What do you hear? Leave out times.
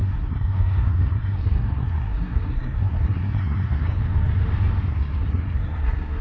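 BNSF freight train passing, heard as a steady low rumble.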